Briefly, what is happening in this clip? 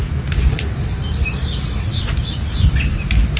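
A woodpecker pecking at a tree trunk.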